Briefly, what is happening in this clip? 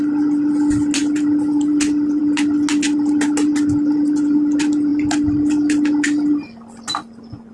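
Metal spoon clinking and scraping against a stainless steel pan while raw minced pork is stirred and broken up in water, with many sharp clinks.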